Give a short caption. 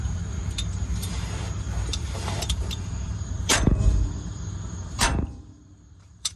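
Three sharp metal-on-metal hammer blows, struck to knock a tie rod end loose from the pitman arm of a 1999 Ford F-250 Super Duty's steering linkage.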